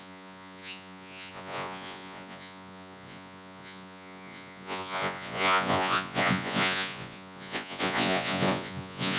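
A dog moving about: first near quiet with a single click about a second in, then from halfway through a run of quick, irregular scuffling and scrabbling noises.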